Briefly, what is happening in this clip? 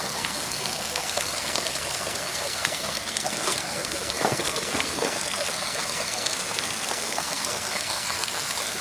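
Shallow creek water running and trickling over shale rock ledges, a steady even rush.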